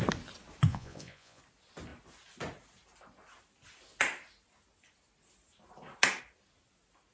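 Two low thumps, then two sharp clicks about two seconds apart.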